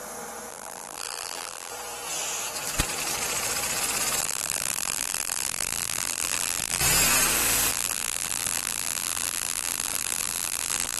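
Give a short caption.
LEGO Power Functions M motor spinning at high speed, driven by a LEGO vacuum engine and heard with the microphone right under it: a high whine that sounds like a supercharger, over a fast mechanical rattle.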